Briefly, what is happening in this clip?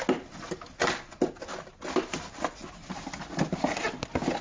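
A plastic toy spaceship in its cardboard insert is slid out of a cardboard box by hand. The cardboard scrapes and rustles, with irregular sharp knocks of plastic against card.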